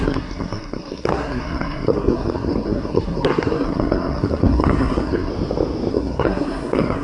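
Scattered sharp pops and cracks at irregular intervals over a low steady rumble.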